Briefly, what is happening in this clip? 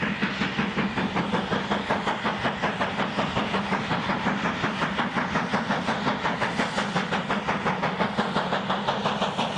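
GWR Manor class 4-6-0 steam locomotive No. 7822 Foxcote Manor running past under steam with its train, its exhaust beating in a fast, even rhythm.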